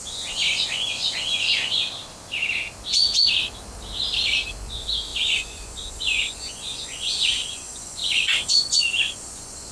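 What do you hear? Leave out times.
Many small wild birds chirping and calling on and on in short, high notes.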